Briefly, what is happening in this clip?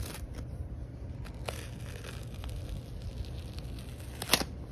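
Adhesive detox foot pad being peeled off the sole of a foot: faint crinkling and tearing of the pad's paper backing and adhesive pulling from the skin.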